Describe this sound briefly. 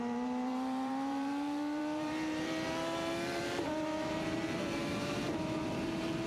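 BMW S1000RR's inline-four sport-bike engine under hard throttle on track.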